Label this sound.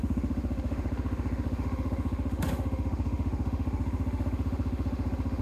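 motorcycle engine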